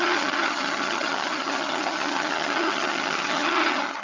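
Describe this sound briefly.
Jigsaw mounted under a homemade saw table, running steadily while ripping a strip from a 15 mm plywood board along a fence.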